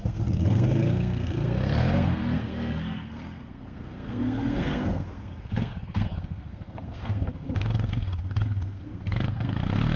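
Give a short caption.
A quad bike (ATV) engine revving in repeated surges, the pitch rising and falling as the rider works it through the mud.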